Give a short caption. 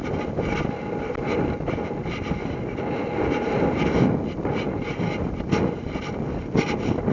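Wind rushing and rumbling over a helmet-mounted camera's microphone while a horse gallops across grass, with the thud of hoofbeats and the jolting of the ride.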